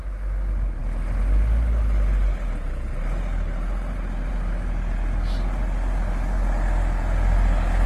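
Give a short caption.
International S-series grain truck engine running as the truck drives across the yard and pulls up.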